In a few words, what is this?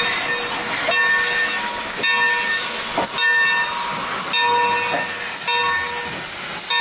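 steam locomotive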